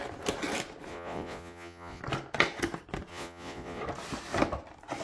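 Cardboard box being opened by hand: the end flap is pulled open and the packaging slid out, with rustling and scraping of cardboard and plastic and a few sharp clicks, the loudest about two and a half seconds in.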